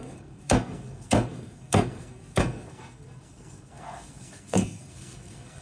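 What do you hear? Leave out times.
Cleaver chopping through crispy breaded fried squid onto a plastic cutting board. It gives single sharp knocks at uneven gaps.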